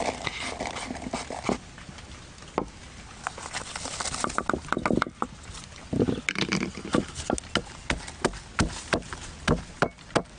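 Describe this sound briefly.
Scattered knocks and clatter.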